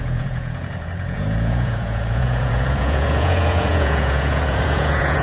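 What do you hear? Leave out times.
A four-wheel-drive ute's engine labouring up a steep rutted dirt climb, its revs rising and falling several times.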